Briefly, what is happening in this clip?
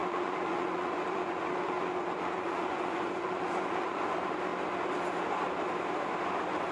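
JR 201 series electric train running steadily between stations, heard from inside the carriage: an even rumble of wheels and motors with a steady whining tone over it.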